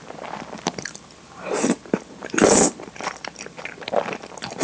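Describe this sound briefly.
Chewing and wet mouth sounds of eating thick curry udon.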